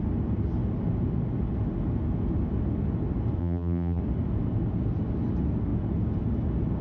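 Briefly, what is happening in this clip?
Steady cabin noise inside a descending Boeing 737 MAX 8 airliner: the low rumble of its CFM LEAP-1B turbofan engines and the rush of air over the fuselage.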